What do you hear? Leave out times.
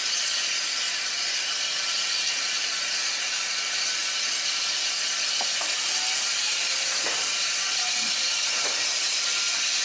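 Steady hiss of steam from a saddle-tank steam locomotive as its train of carriages moves slowly past.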